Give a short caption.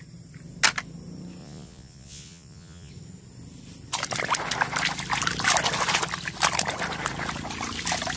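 Muddy water in a plastic basin being sloshed and splashed by hand while a toy car is washed. After a quieter start with a single click.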